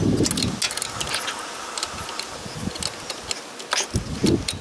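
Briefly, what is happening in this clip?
Metal tools and hardware clinking and clattering in irregular sharp clicks as a shock absorber is fitted to its mounts.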